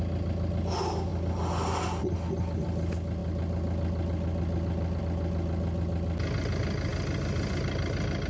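2006 Peugeot Partner van's engine running steadily, heard from inside the cab, with its tone shifting about six and a half seconds in and a few clicks near the end. It has just started after a crank/no-start fault but is still in safe mode, held to about 2,500 revs.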